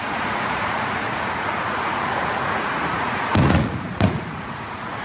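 Aerial firework shells bursting: two loud booms about half a second apart near the middle, over a steady rushing hiss of background noise.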